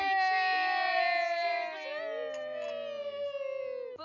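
Several women's voices holding one long sung note together, the pitch sliding slowly downward before they stop near the end.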